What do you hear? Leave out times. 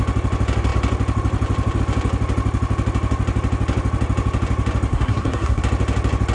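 The 14-horsepower gasoline engine of a Woodland Mills HM126 bandsaw mill running steadily at an even speed, with no cut under way.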